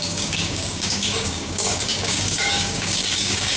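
Garlic and dried red chillies sizzling in hot oil in a steel kadai, the tempering (chhunka) for a curry. A spatula knocks against the pan a couple of times a little past the middle.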